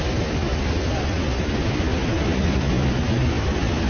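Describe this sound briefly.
Steady roar of the Rhine Falls' rushing whitewater, an even noise that holds without let-up.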